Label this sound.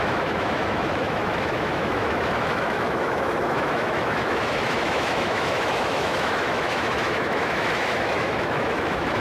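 personal watercraft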